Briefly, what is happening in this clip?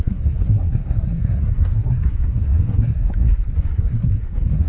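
Wind buffeting the microphone of a camera on a mountain bike riding fast down a dirt trail: a loud steady low rumble, with scattered rattles and knocks from the bike and tyres over rough ground.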